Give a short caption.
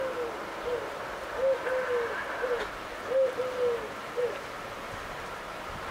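A bird calling: three phrases of three low, arched notes each.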